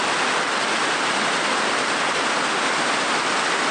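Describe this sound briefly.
Steady rushing water.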